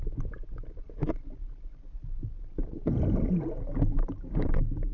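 Muffled underwater rumbling and water movement heard through a speargun-mounted camera's waterproof housing, with scattered knocks and clicks as the wooden speargun and its line are handled.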